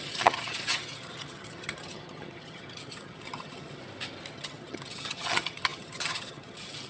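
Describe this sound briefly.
Dry, dusty charcoal balls crunching and crumbling as they are squeezed apart by hand.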